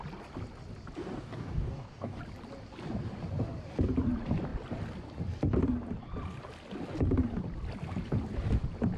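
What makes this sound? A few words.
paddle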